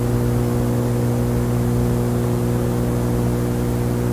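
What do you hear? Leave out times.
Steady low electrical mains hum with a faint hiss.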